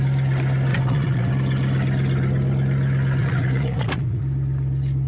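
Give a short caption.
Carbureted 7.4 L 454 big-block Chevy V8 running loud through an exhaust cut open ahead of the catalytic converter. It holds a steady fast idle.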